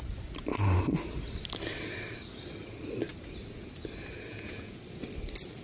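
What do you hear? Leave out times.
Needle-nose pliers clicking and scraping against a lure's hook and a rubber landing net while a hook is worked out of a northern pike's mouth.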